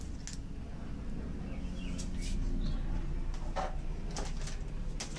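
Handling noise: a few separate clicks and knocks as a plastic RC buggy is moved and set down on a counter, over a steady low hum.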